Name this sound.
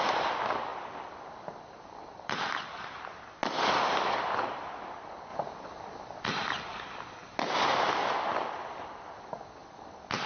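Roman candle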